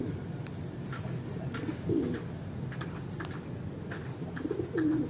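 Domestic pigeons cooing: three low, bending coos spaced a couple of seconds apart.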